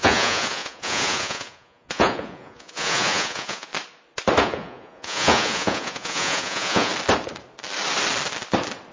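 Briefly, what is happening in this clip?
Pyragric consumer fireworks firing.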